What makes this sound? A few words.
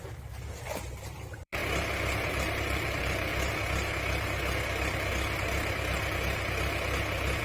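water pump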